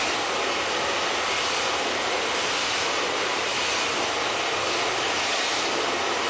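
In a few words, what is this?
hair dryer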